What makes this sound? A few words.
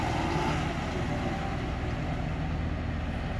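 tractor engine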